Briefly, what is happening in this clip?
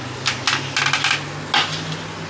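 A table knife and a plastic spatula scraping and tapping against the inside of a clear plastic jug of ricotta filling, a run of quick clicks and scrapes in clusters.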